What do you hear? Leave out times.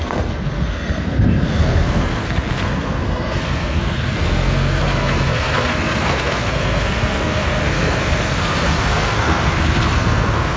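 A car's tyres swishing through shallow floodwater on the road.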